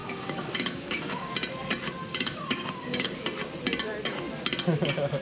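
Metal spatulas clacking and scraping against a hot teppan griddle as monjayaki ingredients are chopped and mixed, several quick irregular clacks a second, over the sizzle of the cooking vegetables.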